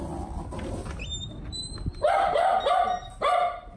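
A small dog barking about four times in quick succession, starting about halfway through.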